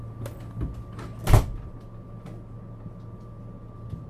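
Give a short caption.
Inside a regional rail passenger car: a steady low hum with a faint high whine, broken by sharp knocks and thumps.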